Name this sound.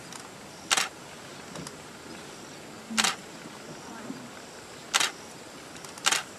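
camera shutter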